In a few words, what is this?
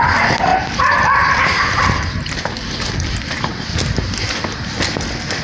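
dog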